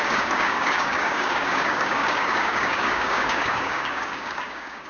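Crowd of guests applauding, many hands clapping at once, then dying away near the end.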